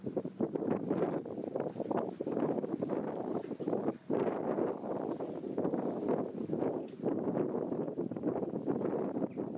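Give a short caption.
Wind buffeting the microphone in uneven gusts that rise and fall.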